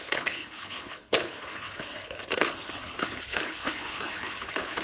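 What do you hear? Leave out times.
Dice rattling and clattering inside a cup swept quickly around a hardwood floor.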